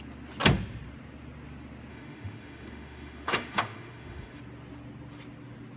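GMC Sierra AT4 pickup tailgate slammed shut about half a second in. A little under three seconds later, two smaller knocks as it is unlatched and lowered again.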